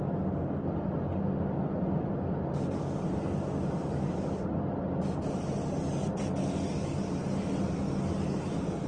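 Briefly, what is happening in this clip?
Steady drone of a paint spray booth's air handling while a gravity-feed spray gun sprays car paint: a low hum with an even hiss over it, running without a break.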